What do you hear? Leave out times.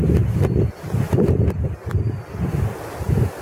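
Wind buffeting a compact camera's built-in microphone in irregular low gusts.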